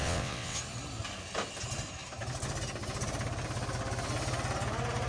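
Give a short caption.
Mahindra 265 DI tractor's three-cylinder diesel engine running steadily with a rapid, even beat as it pulls a disc harrow through the soil.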